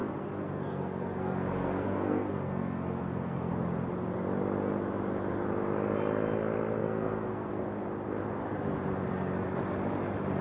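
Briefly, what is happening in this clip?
Motorcycle engine running while riding in traffic.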